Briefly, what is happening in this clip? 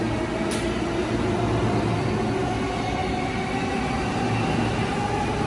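JR East E233-series electric commuter train rolling along the platform as it slows into the station. Its traction motors and inverter give a steady hum over wheel and rail rumble.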